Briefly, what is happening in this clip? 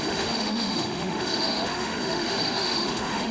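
Narrow-gauge steam train running along the line, with the rumble of wheels on rail and the engine working.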